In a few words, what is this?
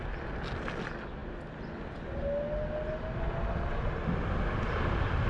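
vehicle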